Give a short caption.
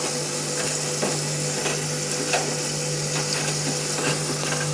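Candy front-loading washing machine in its pre-wash, tumbling a half load of tea towels through water: a steady motor hum with splashing and sloshing.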